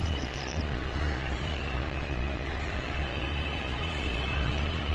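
Steady outdoor background noise, a low rumble with no distinct events, briefly cut off near the end.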